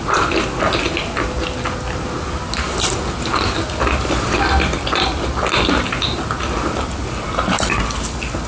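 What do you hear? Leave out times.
Close-miked biting and chewing of crisp fried pastel pastry filled with Nutella, heard as irregular sharp crunches and crackles with chewing between them.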